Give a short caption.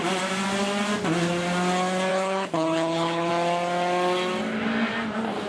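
Rally cars accelerating hard on a wet tarmac stage, the first a Peugeot 208 T16 R5 with its turbocharged 1.6-litre four-cylinder. Each engine note climbs and drops back at quick upshifts, many times over.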